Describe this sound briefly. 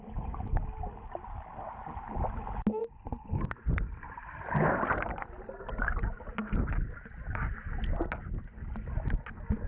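Water sloshing and gurgling around a waterproof camera as it is carried through the water among swimmers, with splashes and frequent sharp knocks.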